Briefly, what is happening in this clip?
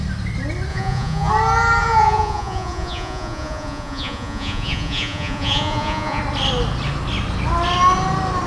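Two cats yowling at each other in a territorial standoff.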